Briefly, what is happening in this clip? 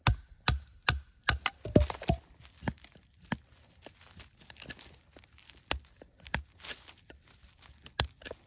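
Knife strokes biting into a green wooden stake.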